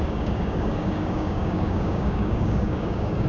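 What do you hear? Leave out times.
Steady low rumble of wind and movement noise on a GoPro camera mounted on a walking dog's harness.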